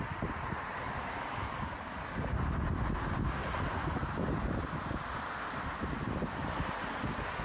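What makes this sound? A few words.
wind noise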